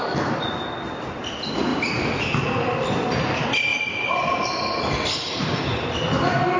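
Volleyball players' sneakers squeaking on a hardwood gym floor during a rally: many short squeaks at shifting pitches, echoing in a large hall, with a sharp hit about three and a half seconds in.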